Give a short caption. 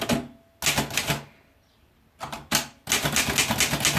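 Remington Rand Model 5 portable manual typewriter being typed on: quick runs of key strikes, the typebars clacking against the platen, broken by short pauses.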